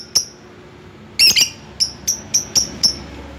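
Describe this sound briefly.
Lovebird calling.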